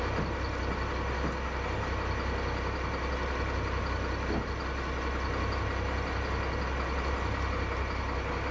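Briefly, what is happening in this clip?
Crabbing boat's engine running steadily at idle, a deep, even drone while the boat creeps along the trotline.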